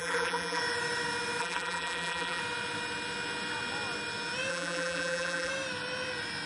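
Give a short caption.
Electric ducted fans of a radio-controlled Airbus A330-600 model airliner whining steadily as it taxis.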